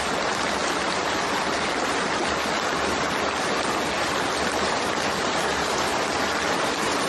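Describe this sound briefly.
Steady rain: an even hiss of many falling drops.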